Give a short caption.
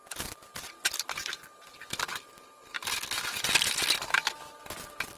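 Unboxing noises: irregular crinkling and rustling of plastic packaging bags and cardboard, with small clicks and knocks as parts are handled and set down on a table.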